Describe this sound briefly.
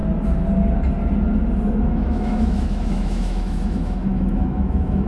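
Electric tram's traction motors whining, rising in pitch as it accelerates, holding steady while it cruises.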